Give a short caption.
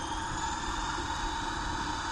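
Electric Hurricane 500 RC helicopter spooling up from a standstill.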